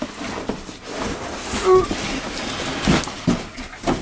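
Cardboard box being handled as its flaps are opened and the boxed speaker set inside is slid out: rustling and scraping, a brief squeak about two seconds in, and a few knocks after three seconds.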